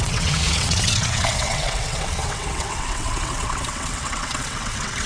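Water running from a faucet fed by an electric tankless water heater, pouring into a plastic cup held under the stream, over a steady low rumble.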